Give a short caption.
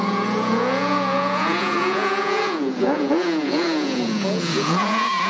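Sport bike engine revving up and down during circling stunt riding, with tyre squeal from the rear tyre on asphalt.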